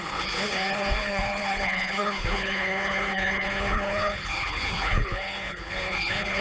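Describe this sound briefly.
Small 50 cc two-stroke Jawa Pionýr motocross engines racing, heard from on board.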